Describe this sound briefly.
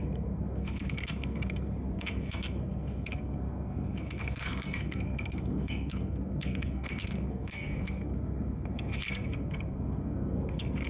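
Fingers handling a Welly diecast metal model of a 2015 Ford F-150 Regular Cab pickup: irregular small clicks, taps and scrapes as it is turned over and its opening door is worked.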